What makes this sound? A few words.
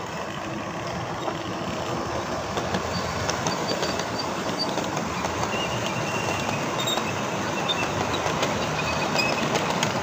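model train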